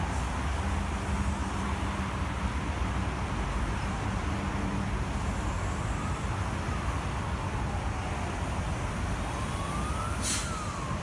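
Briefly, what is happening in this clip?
Heavy toll-road traffic, trucks, buses and cars, rumbling steadily on wet asphalt.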